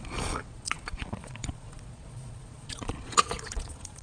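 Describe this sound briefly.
Close-miked eating of noodles: irregular chewing, biting and wet mouth sounds from chopstick-fed bites.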